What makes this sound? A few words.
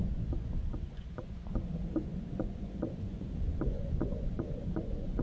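knocking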